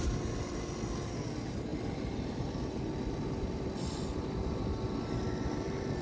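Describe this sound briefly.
Small electric motors of a remote-control toy excavator whining steadily as its arm swings and lowers.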